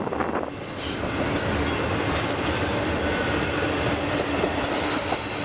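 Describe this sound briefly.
CN intermodal freight train's double-stack container well cars rolling past.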